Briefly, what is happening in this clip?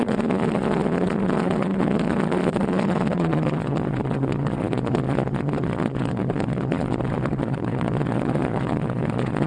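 Electric motor and propeller of a Parkzone Radian Pro motor glider running in flight as a steady hum over a rush of wind.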